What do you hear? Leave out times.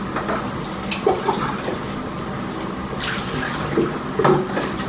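Wet splashing and rubbing as a French bulldog is lathered and scrubbed in a shower, with a few sharp knocks and splashes.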